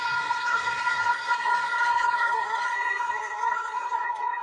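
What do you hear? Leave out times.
One long horn-like note, loud and steady in pitch, held without a break.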